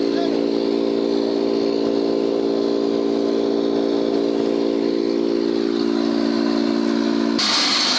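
A tractor-driven PTO wood chipper running with a steady, loud droning hum. About seven and a half seconds in, the sound changes abruptly to a harsher, hissing noise and the hum drops lower and weaker.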